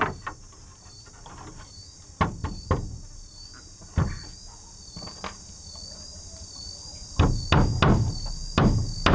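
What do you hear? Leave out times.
Hammer driving nails through round wooden poles into a wooden rail.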